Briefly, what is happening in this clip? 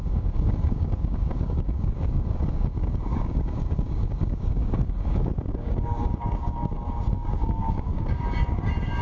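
Motorcycle riding at highway speed, heard as a steady rumble of wind buffeting the microphone with engine and road noise beneath.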